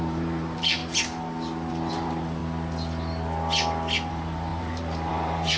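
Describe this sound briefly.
Eurasian tree sparrows chirping: scattered single chirps.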